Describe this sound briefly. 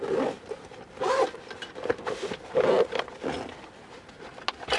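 Small metal utensils clinking and scraping as they are taken out of an insulated pouch, with rustling handling throughout.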